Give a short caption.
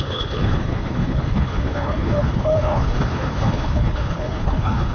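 Motorcycle riding at speed, heard through a helmet-mounted microphone: a steady low rush of wind and road noise over the engine.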